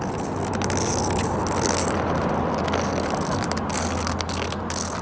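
A white cane's roller tip rolling and rattling along pavement, a steady scraping run broken by many small sharp clicks, with the footsteps of the person walking.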